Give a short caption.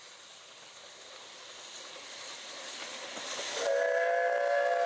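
Welsh Highland Railway NGG16 Garratt steam locomotive No. 87 approaching with its passenger train, growing louder.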